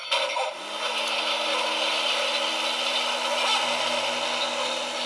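Model train rolling along its track: steady clatter and rumble of wheels on the rails, with a motor hum that slides up about a second in and then holds steady.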